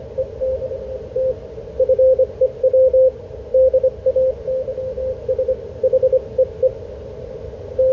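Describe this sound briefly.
Morse code (CW) on the HF amateur bands heard through a transceiver: a single steady-pitched tone keyed on and off in dots and dashes, with steady receiver noise underneath.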